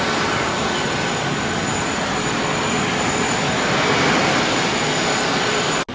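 Boeing 747 freighter's jet engines during the landing roll-out just after touchdown: a loud, steady rush that swells a little midway, then cuts off abruptly near the end.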